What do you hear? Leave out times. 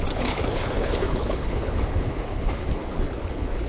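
Wind rumbling on the microphone and seawater washing against shore rocks.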